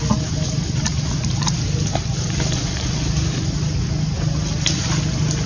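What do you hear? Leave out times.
Steady outdoor background hiss with a few short, sharp crackles and snaps of dry leaves and twigs as macaques move through the undergrowth.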